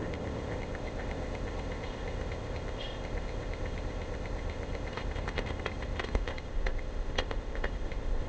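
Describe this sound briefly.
Car engine and road noise as picked up by dash cameras, steady within each clip and changing level abruptly where clips are cut.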